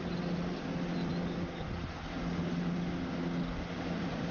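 Diesel engine of a wheel loader running hard as it pushes snow with a plow blade, a loud steady drone.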